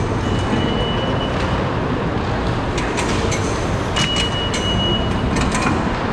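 New York City subway train running with a steady, loud rumble. A high squeal sounds twice for about a second each, and scattered sharp clacks rattle in the second half.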